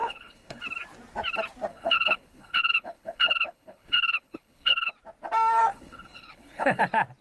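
Chickens clucking: a run of short, repeated calls about one every two-thirds of a second, with a louder, lower call about five and a half seconds in and another near the end.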